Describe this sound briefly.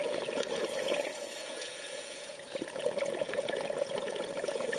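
Scuba diver breathing through a regulator underwater, heard through the camera housing: a brief high hiss on each inhalation.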